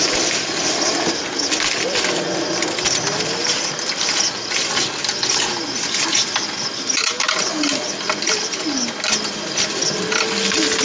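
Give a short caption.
Steel hand tools clinking and clicking: sockets rattling on a socket rail, and a ratchet wrench being worked on the bolts that hold the pedestal to the lathe bed.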